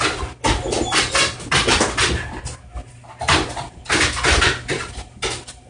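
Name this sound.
dog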